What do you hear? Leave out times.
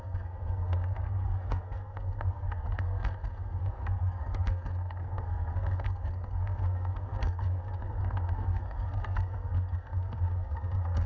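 Wind buffeting and road rumble picked up by a handlebar-mounted GoPro on a moving bicycle, with frequent irregular sharp knocks and rattles as the bike rolls over bumps and pavement joints.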